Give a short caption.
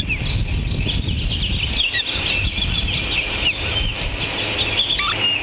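Ospreys at the nest calling during a feeding: a dense, unbroken run of rapid high-pitched chirps, with a few lower falling notes now and then. A low rumble runs underneath.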